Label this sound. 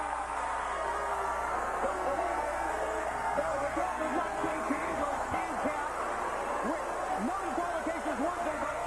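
crowd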